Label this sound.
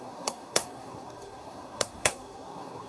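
hammer and chisel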